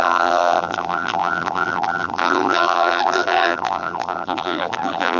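A siren in a fast yelping cycle, rising and falling about three times a second, over a shouting crowd. The yelping stops about four and a half seconds in.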